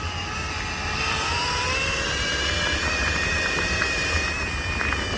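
Milwaukee brushless cordless drill driving a chain-driven minibike, its motor whining in several tones that rise slowly as the bike picks up speed, over a low rumble. The whine levels off and drops near the end.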